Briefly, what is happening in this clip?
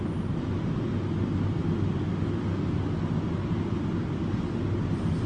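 Steady low rumble and hum of background machinery, unchanging throughout.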